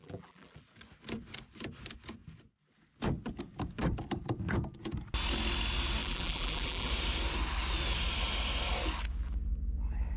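A string of clicks and knocks as a metal strap hook is handled in a pickup bed. Then, about four and a half seconds in, a cordless drill runs steadily into the wooden rack frame for about four seconds, its pitch bending under load near the end before it cuts off suddenly.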